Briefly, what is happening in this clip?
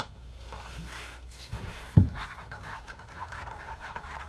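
Dry powder being stirred and scraped by hand in a plastic bucket and a plastic paint tray, a quick run of scratching and rubbing strokes. A few sharp knocks.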